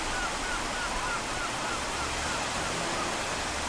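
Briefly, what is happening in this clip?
Steady rushing noise of surf and wind.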